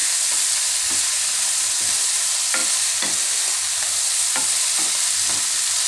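Chopped fresh fenugreek leaves sizzling in hot oil in a non-stick kadai while being stirred with a wooden spatula: a steady high hiss, with a few light clicks of the spatula against the pan.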